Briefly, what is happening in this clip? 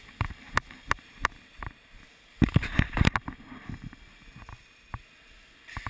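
Airsoft gunfire in an indoor arena.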